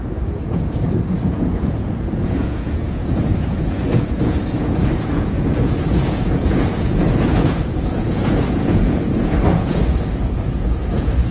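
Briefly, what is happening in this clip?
Interior ride noise of a V3A-93 articulated tram in motion: steady low running noise of the motors and wheels on the rails, with repeated clacks and knocks as the wheels pass over the track.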